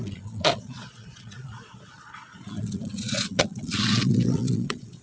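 Scraping and sharp clicks as the plastic cab door of a miniature truck is handled and pushed shut, with two distinct clicks and short scrapes. A low rumble rises and falls underneath.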